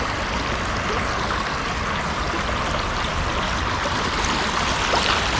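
Steady rush of shallow creek water flowing over a rocky riffle.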